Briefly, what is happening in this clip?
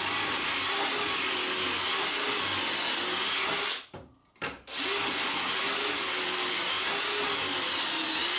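Knocking and clattering of wood and a pocket-hole jig being set up.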